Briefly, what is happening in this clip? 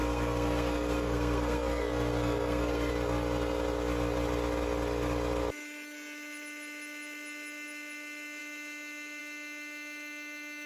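A Craftsman 30-gallon, 6 HP electric air compressor starts at once and runs steadily, pumping up its tank.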